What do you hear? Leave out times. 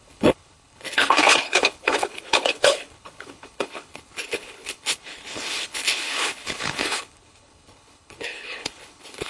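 Handling noise of CDs and plastic parts: scattered sharp clicks and clatters.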